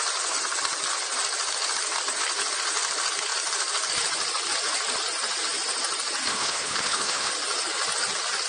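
A loud, steady hiss of noise. Near the end comes a short low thump, and then the hiss cuts off suddenly.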